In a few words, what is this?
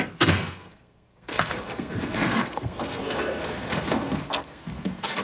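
well cover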